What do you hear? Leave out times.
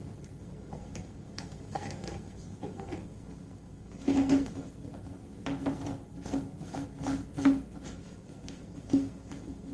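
Plastic drain-pipe parts of a flexible P-trap being handled and fitted together.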